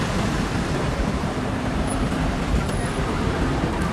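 Steady traffic noise of car engines running and cars moving slowly past.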